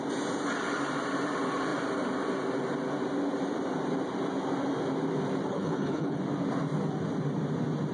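MBTA Red Line subway train pulling out of the station: a steady rumble and rush of running noise.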